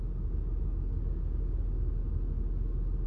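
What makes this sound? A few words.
blower fan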